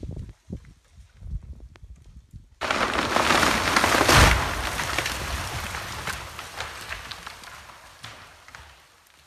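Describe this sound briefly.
A big white fir crashing down through the surrounding trees.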